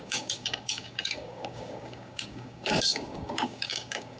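Light metallic clicks and taps of a pick and breaker bar working a serpentine belt off its pulley, with one louder knock about three seconds in.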